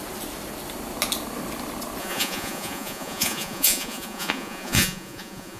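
Handling noise of a metal gas-mask filter canister in latex-gloved hands while its rubber plug is worked off: scattered light clicks and taps, with one sharp knock about four and a half seconds in.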